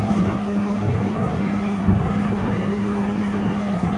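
A steady low hum over a constant background rush, with a faint low bump about two seconds in.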